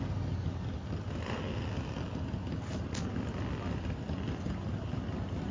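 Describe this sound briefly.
Harley-Davidson Road Glide's V-twin, fitted with a TBR aftermarket exhaust, rumbling steadily as the bike rolls along at walking pace.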